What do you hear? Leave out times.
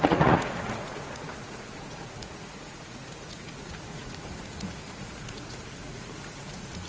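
Steady rain falling.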